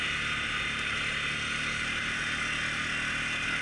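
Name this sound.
ATV engine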